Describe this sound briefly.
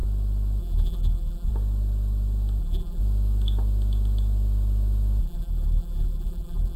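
Steady low electrical mains hum from the recording setup, with a few faint, scattered mouse clicks.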